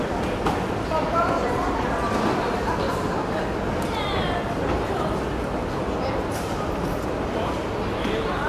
Lübeck airport, departure hall - security processing line
recorded around security lines. you can hear the crates with hand luggage being pushed on steel spools along the security tables. since the departure hall in Lübeck is only a huge tent sounds of roaring plane engines pour through the walls.
Lübeck Airport (LBC), Lübeck, Germany